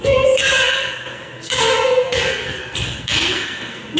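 Percussion accompanying an Odissi dance: sharp drum hits at uneven half-second to one-second gaps, each leaving a short pitched ring that bends in pitch.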